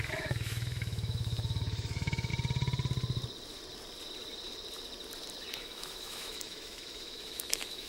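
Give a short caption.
A leopard growling.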